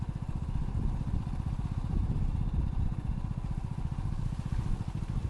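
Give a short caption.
Motorcycle engine running steadily at low riding speed, a continuous low engine note with small rises and falls, heard from the rider's seat.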